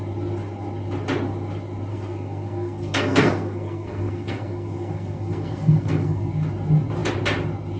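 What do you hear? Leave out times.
Rain falling at night: an even hiss over a steady low hum, broken by a few sharp knocks.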